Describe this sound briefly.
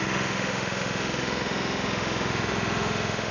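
Engine-driven water pump on a hauling truck running steadily, pumping water through a hose into a cistern.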